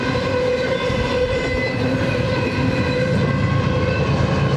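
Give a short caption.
Loaded double-stack container well cars of a freight train rolling steadily past on the rails.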